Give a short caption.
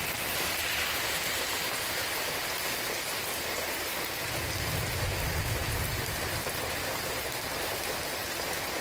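Steady rain falling.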